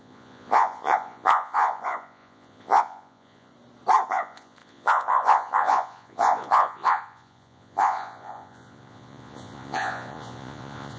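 Dogs in shelter kennels barking: short barks in quick runs of three to six, on and off, with a steady low hum underneath that grows toward the end.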